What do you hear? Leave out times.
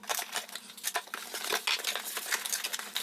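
Cardboard box being opened and unpacked: flaps scraping and folding back, with a dense run of small clicks, crackles and knocks of handling the packaging.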